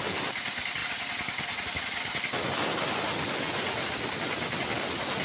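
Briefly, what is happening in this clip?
Band sawmill running and sawing a mahogany log: a loud, steady mechanical noise with a hiss and a high steady whine.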